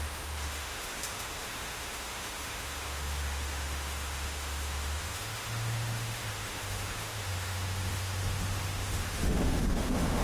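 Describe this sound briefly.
Steady rain falling.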